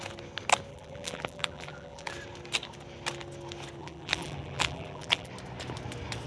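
Footsteps walking on a trail: a series of sharp, irregularly spaced steps over a faint steady low hum.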